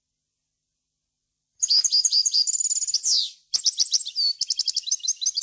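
A songbird singing: about one and a half seconds in, a fast, high warbling phrase of trills and rapid repeated notes ending in a quick downward sweep, then after a short break a second phrase of rolls and rapid notes.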